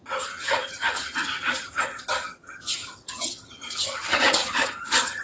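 Pet dog making a string of short, irregular sounds, a few a second.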